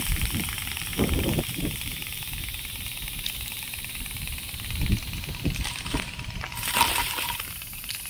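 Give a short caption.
Netafim MegaNet impact sprinkler spraying water: a steady hiss of spray.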